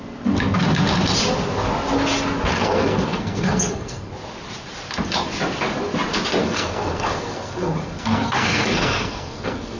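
Vintage Dover elevator in operation: its sliding doors rumble and clunk about half a second in, with more knocks and running noise through the middle. Another loud rumble of the doors comes near the end.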